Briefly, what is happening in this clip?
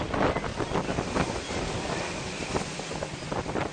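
Passenger train running at speed, heard from the open vestibule between carriages: a constant rumble with irregular knocks and rattles from the wheels and running gear, and wind buffeting the microphone.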